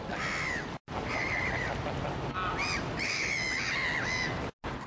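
Greylag geese honking, a run of short calls over steady outdoor background noise. The sound cuts out briefly twice.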